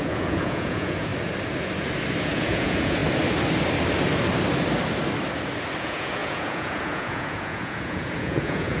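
Heavy surf of a rough sea, with waves of five to six metres, breaking and washing up a dark shingle beach: a steady rush of water that swells louder in the middle and eases again.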